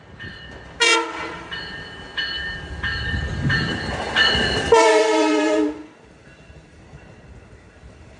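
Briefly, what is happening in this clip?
LIRR bilevel cab car's horn sounding one long, one short and one long blast as the train approaches.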